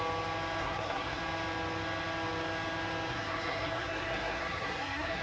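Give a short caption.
Steady, unchanging ship's machinery drone made of several held tones, with a few sharp clicks.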